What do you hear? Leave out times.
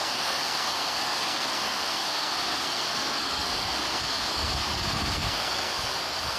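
Heavy rain falling steadily, a constant even hiss.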